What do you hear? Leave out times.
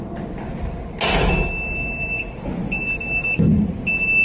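Ship's deck crane powering up from its cab.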